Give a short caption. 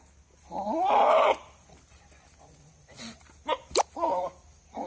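Goats calling.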